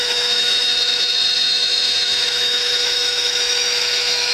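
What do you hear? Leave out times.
CNC router spindle with an end mill cutting through a plate: a steady high whine over the noise of the cut, running evenly throughout.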